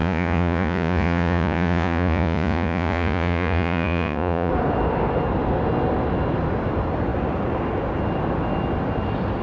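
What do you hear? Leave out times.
Jet airliner engine noise, a steady loud rush.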